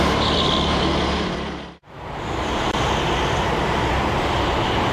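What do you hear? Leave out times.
Kart engine running flat out, heard onboard, with a faint steady whine over the engine noise.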